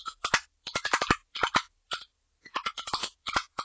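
Typing on a computer keyboard: a quick, irregular run of keystrokes, some in fast clusters, as a password is entered.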